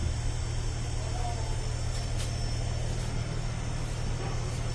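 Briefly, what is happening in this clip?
Steady low drone of passenger-train machinery in the coach's electrical power-supply compartment, running without a break, with a few faint clicks.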